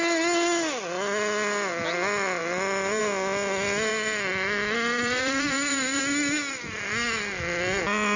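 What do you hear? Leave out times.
Small two-stroke nitro glow engine of an RC snowmobile revving up and down, its pitch rising and falling again and again as the throttle is worked.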